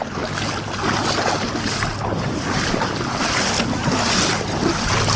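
Shallow river water rushing and rippling over stones, heard from right at the water surface, with wind on the microphone. A steady rushing noise that grows gradually louder.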